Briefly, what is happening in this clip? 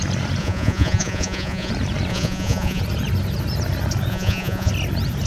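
A steady low engine hum, with many short, high bird chirps and calls scattered over it.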